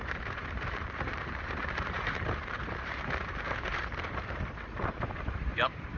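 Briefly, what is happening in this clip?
Steady road and wind noise inside a moving car's cab: an even hiss over a low engine and tyre rumble.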